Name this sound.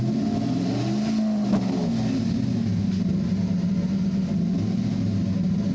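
truck exhaust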